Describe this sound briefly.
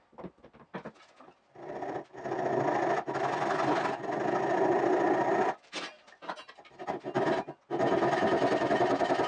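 Hand sawing of wood with a Japanese pull saw, played back fast, so the strokes run together into a rapid rasp.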